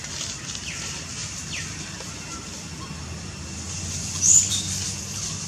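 Steady low outdoor rumble with a few brief high chirps; the sharpest chirp comes about two-thirds of the way through.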